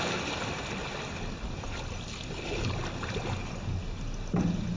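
Canoe paddles splashing and dripping in calm water as a tandem canoe holds a controlled stop, with a sudden knock about four and a half seconds in.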